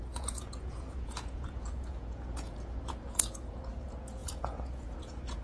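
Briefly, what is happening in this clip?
Close-miked chewing of mouthfuls of spicy noodles by two people.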